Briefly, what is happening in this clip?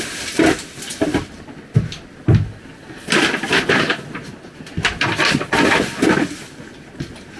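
Things being handled and stowed by hand in a small camper interior: irregular knocks, bumps and rustling of cloth and objects.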